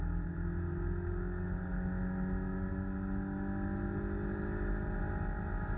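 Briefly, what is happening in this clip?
Peugeot 205 rally car's four-cylinder engine heard from inside the cabin, driven hard on track. The pitch climbs under acceleration and drops sharply at each of several gear changes.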